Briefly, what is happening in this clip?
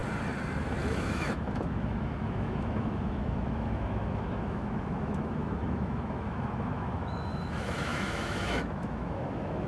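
Power drill driving two small screws into a voltmeter's plastic mounting bezel.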